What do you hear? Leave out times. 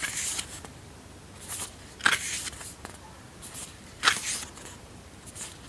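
Pages of a glossy paper booklet being turned by hand: a string of short, crisp papery swishes and flaps, about ten in all at uneven intervals.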